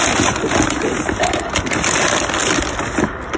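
Bags of hamster food crinkling and rustling as a hand rummages through them, in a quick run of irregular crackles that dies down about three seconds in.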